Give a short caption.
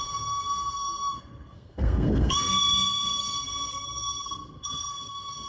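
Steam whistle of steam locomotive B 5112 blowing three blasts at one steady pitch.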